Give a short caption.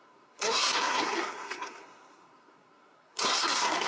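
Wheel Horse garden tractor engine being started: two short bursts of cranking that die away.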